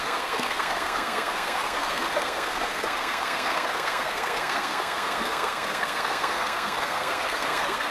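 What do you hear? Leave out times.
Small woodland stream flowing over rocks, a steady, even sound of running water.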